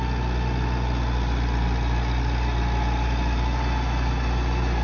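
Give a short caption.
Diesel farm tractor running steadily while it pulls a disc harrow through dry soil, getting louder as it comes closer.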